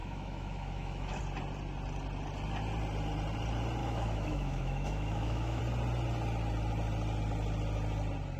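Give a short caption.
JCB backhoe loader's diesel engine working under load as the front bucket pushes and lifts mud, its pitch dipping and climbing again several times.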